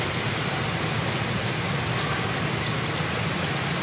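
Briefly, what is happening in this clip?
Arvi (taro root) in oily masala sizzling steadily in a nonstick kadai as it is bhuna-fried over the flame.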